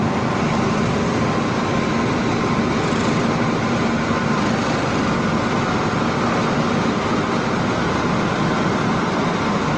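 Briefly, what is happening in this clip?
Industrial machinery at a boiler's wet scrubber plant running steadily: an unbroken loud drone with a faint steady whine, without changes.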